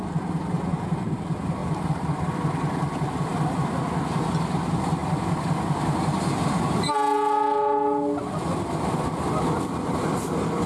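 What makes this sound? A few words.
freight train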